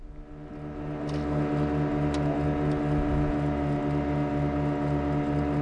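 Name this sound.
outboard motor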